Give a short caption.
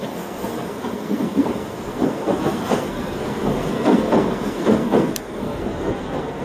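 Irish Rail 22000 Class diesel multiple unit running past close below, a steady rush of wheels on rail punctuated by many sharp clicks as the wheels cross rail joints.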